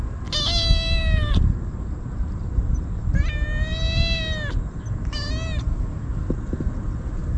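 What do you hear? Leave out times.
A kitten meowing insistently: three high-pitched meows.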